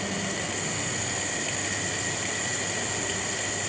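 Argon plasma jet from a high-voltage, high-frequency Tesla supply discharging onto water: a steady hiss with thin, high-pitched whines over it.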